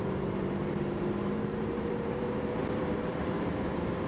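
Turbocharged flat-four engine and Invidia downpipe and cat-back exhaust of a 2003 Subaru WRX wagon, heard from inside the cabin while driving: a loud, steady drone at nearly constant revs, the pitch easing down slightly near the end.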